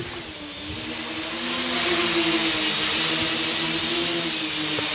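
A homemade hexacopter's six electric motors and propellers buzzing in flight, its pitch wavering slightly as the rotors change speed. It grows louder about a second in as it comes close overhead.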